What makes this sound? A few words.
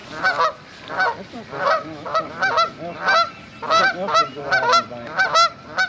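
goose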